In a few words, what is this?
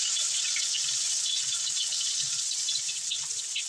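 frying food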